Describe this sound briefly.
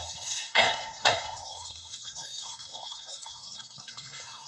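Thick chicken gravy simmering in an open kadai: a faint steady bubbling and hiss.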